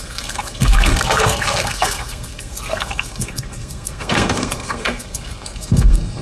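Water trickling and splashing, with three louder splashes carrying a dull thump: about half a second in, midway, and near the end.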